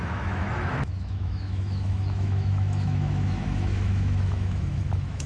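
A low engine hum that grows louder and then fades, with a hiss that cuts off suddenly just under a second in and a short run of high chirps after it.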